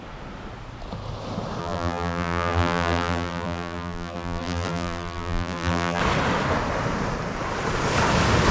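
Small waves breaking and washing up a sandy beach, the surf hiss swelling and falling back about three times, with wind rumbling on the microphone.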